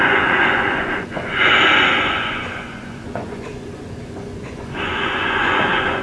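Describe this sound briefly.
A man breathing heavily through his open mouth close to the microphone, three long, slow breaths with pauses between, put on as a deadpan imitation of 'mouth breathing'.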